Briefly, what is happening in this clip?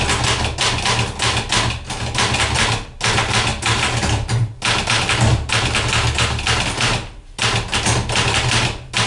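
Typewriter keys clacking in fast, even runs of keystrokes, broken by a few short pauses.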